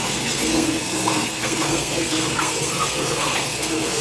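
Kitchen tap running steadily into a sink, cut off right at the end.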